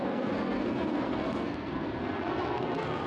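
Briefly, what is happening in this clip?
Jet engine roar of an F-22 Raptor's twin Pratt & Whitney F119 afterburning turbofans as the fighter manoeuvres overhead.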